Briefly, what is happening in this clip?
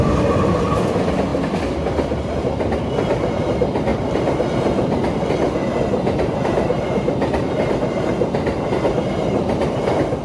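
A train passing over a level crossing.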